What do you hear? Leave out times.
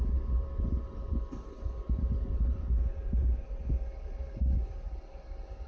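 Irregular low rumbling thumps of handling noise on a handheld camera's microphone.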